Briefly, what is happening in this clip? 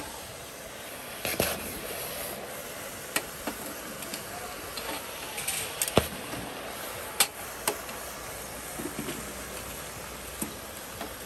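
Stainless steel barbecue tongs swished and knocked about in a bucket of water: scattered sharp metal clinks and splashes over a steady hiss.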